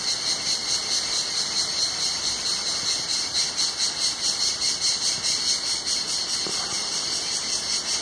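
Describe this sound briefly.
A chorus of cicadas singing.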